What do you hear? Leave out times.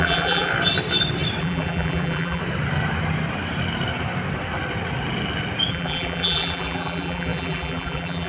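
Busy road traffic: trucks, motorbikes and scooters passing with a steady low rumble of engines and tyres.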